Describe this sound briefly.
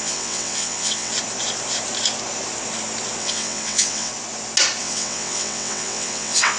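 Hand tools clanking on metal as a wrench works a rust-seized bolt in a motorcycle's rear suspension linkage.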